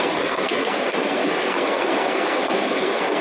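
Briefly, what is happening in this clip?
Small creek running: a steady wash of flowing water, with a few faint ticks.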